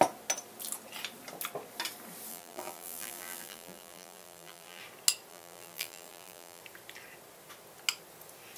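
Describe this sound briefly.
A person eating a Japanese breakfast of negitoro rice bowl and miso soup: scattered clicks of chopsticks and tableware against bowls, chewing, and several short, noisy bursts, over a faint steady hum.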